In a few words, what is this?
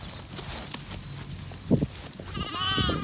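lamb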